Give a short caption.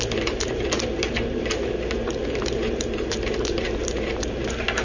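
Shih Tzu puppy licking and drinking from the metal spout of a water bottle hung on its playpen.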